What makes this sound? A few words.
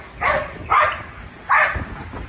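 dog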